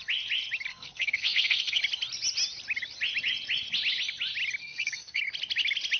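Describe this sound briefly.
Bird-lure recording of small songbirds: a loud, dense, nearly continuous stream of rapid high-pitched chirps and trills, with a few short breaks.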